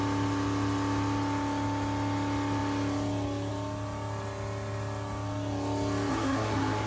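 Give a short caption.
Freshly rebuilt 2007 MerCruiser 8.1 Horizon, a fuel-injected big-block V8, running at a steady speed with an even drone.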